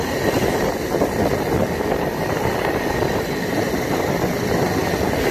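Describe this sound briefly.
Riding a motorcycle at speed: a steady rush of wind over the microphone mixed with the bike's engine and tyre noise.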